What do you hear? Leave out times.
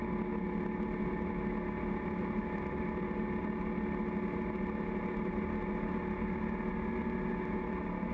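Tow boat's engine running steadily at speed, with a constant rush of wake spray and wind noise over it.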